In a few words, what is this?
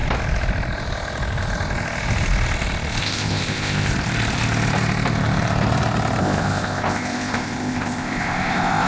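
model airplane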